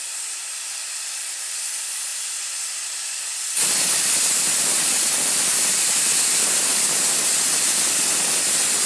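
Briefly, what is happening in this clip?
LNER Y7 0-4-0 tank steam locomotive blowing off steam: a steady hiss.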